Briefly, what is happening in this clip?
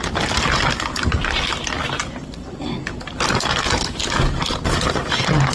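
A plastic courier mailing bag rustling and crinkling as it is handled and opened, with scattered sharp clicks.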